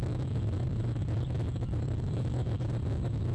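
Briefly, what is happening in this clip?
Loud, steady low rumble that holds unchanged throughout.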